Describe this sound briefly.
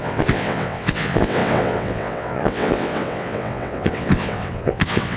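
Fireworks display fired without mortar shells.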